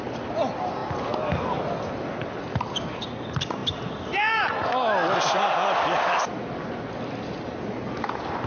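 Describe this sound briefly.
Tennis rallies: a series of sharp ball strikes off rackets and bounces on the court over a steady crowd murmur.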